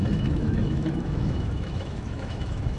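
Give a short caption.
Wind rumbling on the microphone, an uneven low rumble, over quiet outdoor street ambience, with a faint steady high tone.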